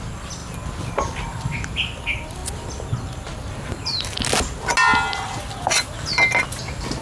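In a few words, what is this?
steel bowl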